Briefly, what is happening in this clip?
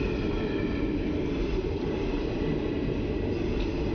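Railroad cars passing at close range, their wheels rolling over the rails in a steady, loud, low rumble that holds evenly throughout.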